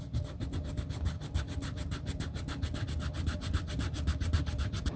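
Small abrasive pad sanding the worn edge of a coated-canvas wallet by hand, in quick even back-and-forth strokes of about seven a second, the start of re-edging the damaged edge. The strokes stop abruptly near the end.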